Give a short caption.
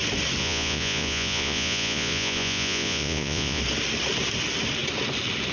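Heavy monsoon rain pelting the car's windshield and roof, heard from inside the cabin while driving, with a steady low rumble underneath.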